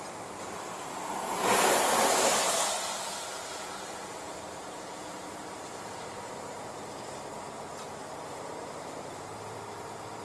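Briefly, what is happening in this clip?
Steady engine and road noise inside a moving truck cab.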